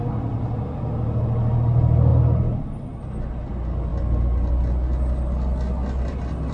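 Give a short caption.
Semi truck's diesel engine and tyre noise at highway speed, heard inside the cab.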